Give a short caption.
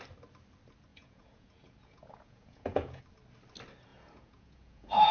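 A person's breathing in a quiet small room.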